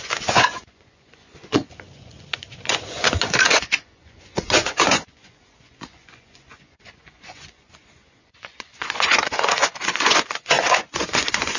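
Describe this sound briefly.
Plastic packaging and zip-lock bags crinkling and rustling as items are handled and packed into a travel organiser bag, in irregular bursts with sharp clicks and taps and short pauses between.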